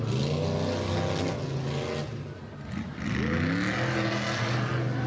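Modified off-road tough truck engine running hard on the race course, revs climbing near the start. It falls off about two seconds in as the throttle is lifted, then climbs again and holds high.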